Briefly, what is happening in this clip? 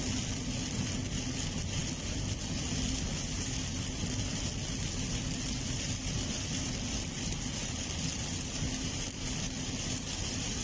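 Steady rushing noise inside a moving car's cabin in heavy rain: rain hitting the car and tyres hissing on the wet road, over a low steady hum from the car.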